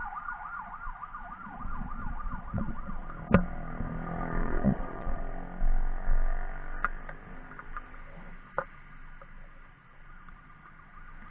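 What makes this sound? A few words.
siren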